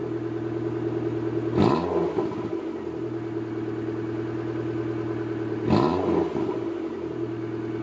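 Suzuki Jimny engine idling through a fitted Peugeot 306 exhaust, blipped twice about one and a half and five and a half seconds in, the revs rising and falling back to idle each time.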